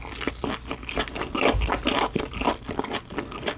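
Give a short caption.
Close-miked chewing and mouth sounds of a person eating steamed shellfish, with many short sharp clicks throughout.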